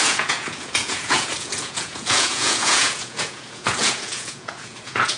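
Gift packaging rustling and crinkling in short, irregular bursts as a heavily wrapped package is handled and unwrapped.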